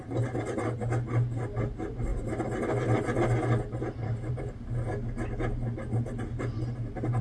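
Glue pen tip scratching and rubbing across paper, a faint continuous run of soft scratches, with a low steady hum underneath.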